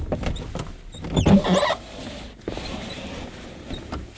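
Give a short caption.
Car's side window being lowered.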